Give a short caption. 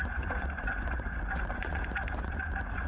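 Mountain bike riding over a gravel and dirt trail: a steady low rumble of wind and vibration on the action camera's microphone, with rapid irregular clicks and rattles from the tyres on small stones and the bike's parts.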